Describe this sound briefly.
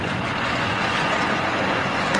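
Water gushing steadily out of a fish-hauling truck's tank and down a metal chute, splashing as it goes.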